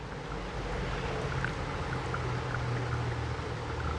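A gooseneck kettle pours a thin stream of hot water onto coffee grounds in a paper-lined pour-over dripper. This is the final 50 cc pour of the brew, a steady trickle that gets slowly a little louder.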